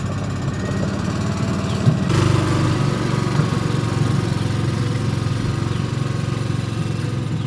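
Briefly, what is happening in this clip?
Small engine running steadily at a low idle.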